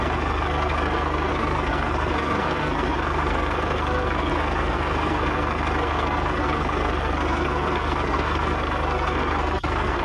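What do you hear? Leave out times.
A motor running steadily.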